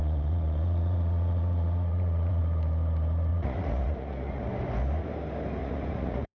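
Timberjack 460 skidder's diesel engine running, heard close to its exhaust stack as a loud, steady deep drone. About four seconds in it changes abruptly to a rougher, noisier engine sound that rises and falls, and it cuts off suddenly near the end.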